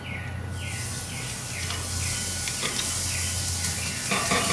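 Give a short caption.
A steak sizzling as it sears on a very hot Big Green Egg ceramic grill, a steady hiss with scattered sharp clicks and knocks of metal tongs and the lid.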